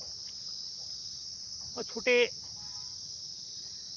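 Steady high-pitched insect chorus, a constant shrill chirring with no breaks.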